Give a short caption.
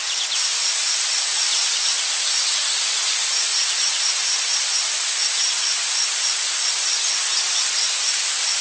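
Insects chirping in a steady chorus.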